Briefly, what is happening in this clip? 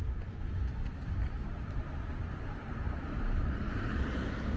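Street traffic noise: a steady low rumble.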